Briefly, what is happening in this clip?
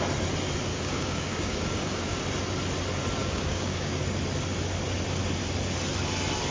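Steady hiss of robotic arc welding.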